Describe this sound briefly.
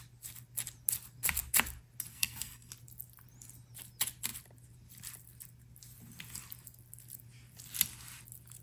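Scattered soft clicks and rustles of handling by a steel dog bowl of food, over a low steady hum.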